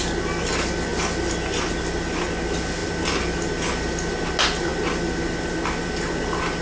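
A bite crunching into an oven-warmed Cinnamon Toast Crunch taco shell right at the start, then chewing with faint scattered crunches and one sharper crack a little under four and a half seconds in.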